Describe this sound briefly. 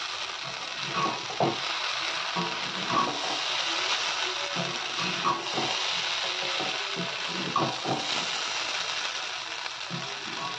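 Pasta with vegetables and fried egg sizzling steadily in a metal kadai as a perforated metal spoon stirs and scrapes through it, with irregular clinks of the spoon against the pan.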